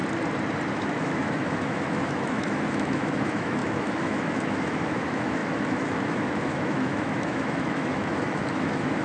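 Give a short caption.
Steady machine ambience in a car-body paint booth.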